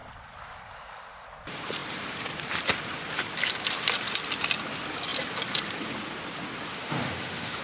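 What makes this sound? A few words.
rain and river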